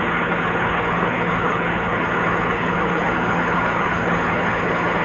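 Steady running-machinery noise, an even hiss with a low electrical hum beneath it and no change.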